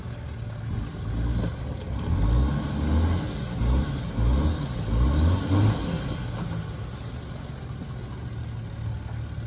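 Four-wheel-drive vehicle's engine revving up and down several times in quick succession, then settling to a steadier, quieter run for the last few seconds.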